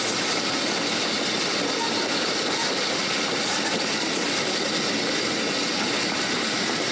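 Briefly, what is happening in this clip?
Steady running noise of a passenger train hauled by a Bulleid West Country class steam locomotive, heard from an open carriage window: wheels rolling on the rails and air rushing past, with no single event standing out.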